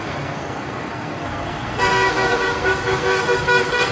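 Street traffic noise, then from about halfway a vehicle horn tooting in a string of short honks.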